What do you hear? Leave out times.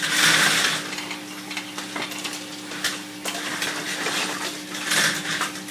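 Steady low hum of aquarium equipment, broken by four short rushes of noise and scattered clicks and knocks.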